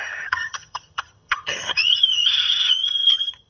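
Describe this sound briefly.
A woman screaming in a shrill, high-pitched voice.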